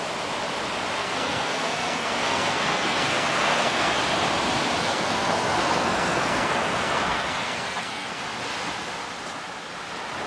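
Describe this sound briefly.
Ocean surf breaking and washing up a sandy beach.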